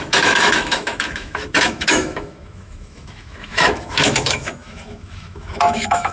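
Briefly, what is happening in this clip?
Steel blade being taken off the wheels of a portable band sawmill by hand: a series of irregular metallic clanks, scrapes and rattles as the band slides past the wheel and blade guard.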